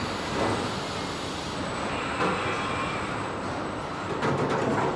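Automotive paint-booth noise from painting robots and booth air: a steady rushing hiss with a faint high steady tone, and a few clicks near the end.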